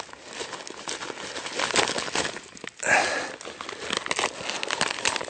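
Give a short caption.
Black plastic winter hive wrap (a bee cozy) crinkling and rustling irregularly as a gloved hand pushes and works against it, digging packed snow out from around the hive entrance.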